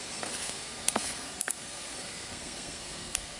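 A few light clicks and scrapes of a wooden spatula against a steel frying pan, with a pair of clicks about half a second in, another pair near the middle and one more near the end, over a faint steady hiss.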